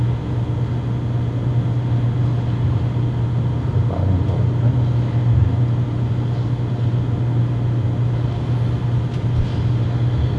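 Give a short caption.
Steady low hum of background room noise, unchanging throughout, with a few faint knocks.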